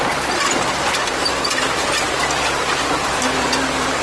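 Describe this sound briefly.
Car engine and road noise heard from inside the moving vehicle's cabin: a steady hum with scattered small clicks and rattles.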